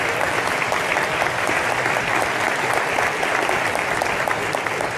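Audience applauding: a steady patter of many hands clapping.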